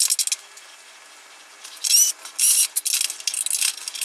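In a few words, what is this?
vacuum disassembly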